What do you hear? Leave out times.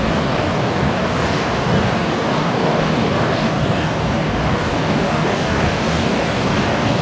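Steady rush of heavy ocean surf breaking, mixed with wind noise on the microphone.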